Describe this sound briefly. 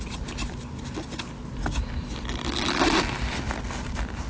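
Oven-baked cornstarch chunks crackling and crunching as a spoon scrapes and presses into them in the pan.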